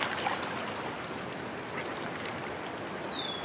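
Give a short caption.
Steady rush of a fast-flowing river.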